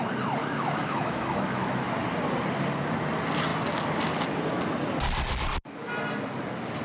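Busy city street noise with traffic. About five seconds in, a loud burst of static-like hiss covers everything, then cuts off abruptly into a moment of silence before the street noise comes back.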